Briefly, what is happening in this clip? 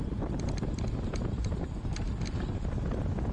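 Wind buffeting the microphone on a moving golf cart: a steady low rumble, with frequent small clicks and rattles as the cart and camera mount jolt over the road.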